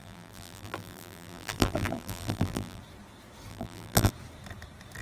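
A stitching chisel in a press punching holes through a leather strap into a poly cutting board: a few sharp knocks and clicks, the loudest a double strike about four seconds in.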